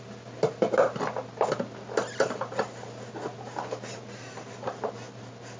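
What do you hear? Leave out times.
Hands fitting small speakers into a cardboard box.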